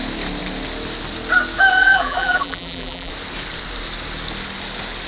椰油村, Koto island - In a small pier
In a small pier, Sound tide, Chicken sounds, Birds singing, Small tribes